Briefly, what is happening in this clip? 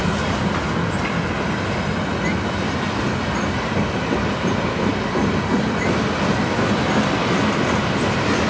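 Freight train of loaded flatcars rolling steadily past close by: a continuous rumble of steel wheels on the rails, with repeated clacks as the wheels pass over the track.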